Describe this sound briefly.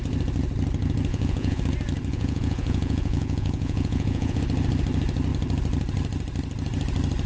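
Chopper motorcycle being kick-started: a few scattered knocks and clicks from the kick-starter strokes.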